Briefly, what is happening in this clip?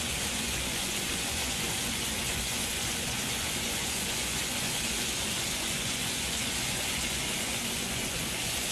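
Intestines and beef sizzling steadily on a hot tabletop grill pan.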